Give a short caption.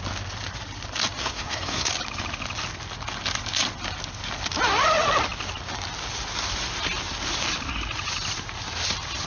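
Nylon tent fly rustling as it is handled, with a few short sharp rips or clicks that fit velcro tabs being worked.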